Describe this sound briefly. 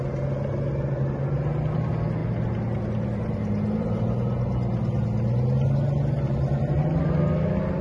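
M113 tracked armored personnel carriers on the move: a steady, loud engine drone, heard close up from on top of a carrier.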